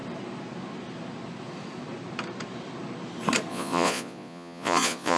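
Impact wrench given short bumps to tighten steering ball joint nuts: five brief bursts in the second half, two spaced apart and then three about half a second apart.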